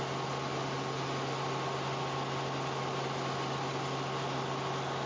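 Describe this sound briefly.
Helicopter engine and rotor noise inside the cabin in flight: a steady drone with a strong low hum.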